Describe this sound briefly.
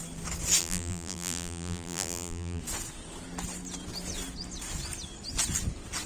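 Footsteps walking through grass. A few low rumbles of wind on the microphone come and go.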